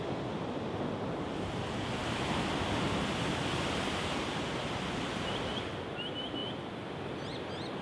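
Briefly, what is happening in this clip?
Ocean surf.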